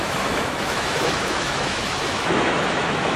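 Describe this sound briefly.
Small waves breaking and washing on a sandy beach.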